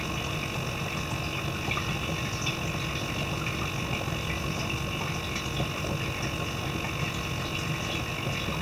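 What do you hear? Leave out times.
Steady hum and rush of a small water pump, pushing water through a tube over the gills of a fish under surgery.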